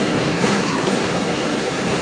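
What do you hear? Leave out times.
The engine of a homemade all-terrain vehicle runs steadily as it drives through snowy brush. A few sharp knocks and clatters come in over it.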